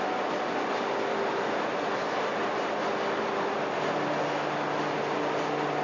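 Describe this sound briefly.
Loud, steady machinery noise of a container ship's engine room: engines, pumps and fans running together, with a few steady hums that come and go.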